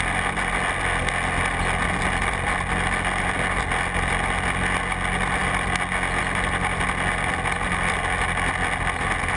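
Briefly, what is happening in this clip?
Quad bike engine running under way, its note shifting up and down with the throttle several times.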